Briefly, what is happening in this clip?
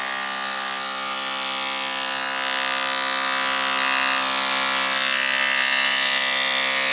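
PEQD-120 electric dot peen marking machine engraving a sample: its needle hammers the plate at a fast, even rate, giving a loud, steady, buzzing note.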